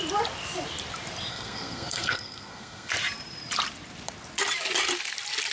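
Water dripping and splashing as raw fish pieces are rinsed by hand in a steel plate of water, with scattered small splashes and one sharp knock about three seconds in.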